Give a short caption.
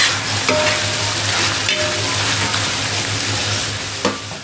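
Coarsely pounded mutton sizzling as it fries in oil and masala on a tawa, with a spatula scraping and stirring it across the pan in several strokes.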